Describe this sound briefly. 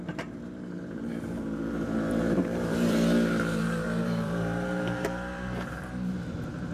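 A motor vehicle going by on the street.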